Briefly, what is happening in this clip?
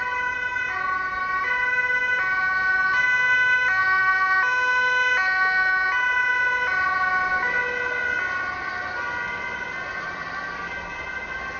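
Two-tone emergency siren on a Dutch fire service van, alternating between two pitches as it responds to a call.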